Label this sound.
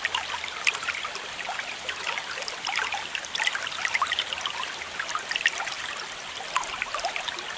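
creek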